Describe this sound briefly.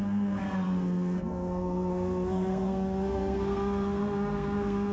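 Touring race car's engine heard from inside the cockpit, running hard at a steady high pitch.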